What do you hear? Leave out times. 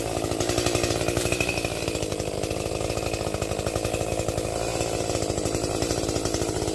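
Gasoline chainsaw running steadily.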